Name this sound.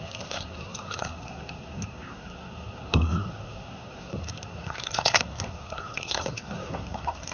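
stirring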